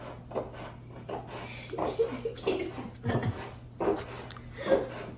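Scissors cutting across a large sheet of heavy Arches watercolour paper, with irregular crackling and rustling of the stiff sheet as it is held and bent.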